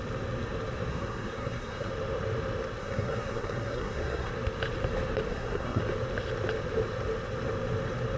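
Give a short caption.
Motorcycle riding at a steady cruise: engine hum with wind and road noise on the bike-mounted microphone.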